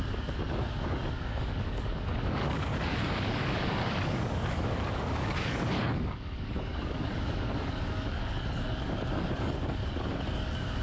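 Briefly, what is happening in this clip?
Wind rushing and buffeting over an unshielded microphone, its adapter just removed, while a 790 Adventure motorcycle is ridden at highway speed (about 115 km/h), with the engine under the wind.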